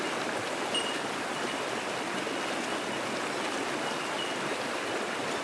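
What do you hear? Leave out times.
Fast-flowing creek rushing over rocks in a steady wash of water noise, with short, high, bell-like pings from bell miners (bellbirds) scattered through it.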